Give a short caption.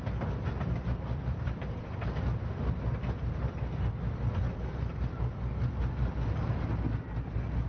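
Ride-on miniature train running along its track, heard from aboard: a steady rumble from the wheels with frequent clicks over the rail joints.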